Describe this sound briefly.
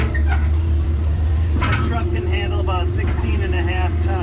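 Diesel engine of an older Kobelco excavator running steadily, heard from inside the cab.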